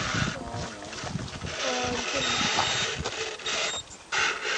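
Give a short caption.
Indistinct voices talking close by, mixed with repeated short knocks and scrapes as an electric RC rock crawler climbs and scrabbles over a boulder.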